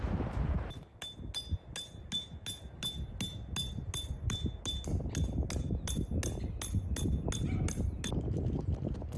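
Hammer driving a metal tent peg into gravel: a steady run of sharp, ringing metal-on-metal strikes, about three a second, starting about half a second in and stopping shortly before the end. Wind noise on the microphone before the hammering starts.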